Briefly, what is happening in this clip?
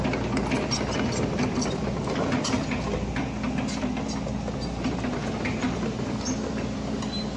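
Heavy machinery running: a steady mechanical drone with a low hum and frequent small clicks and rattles.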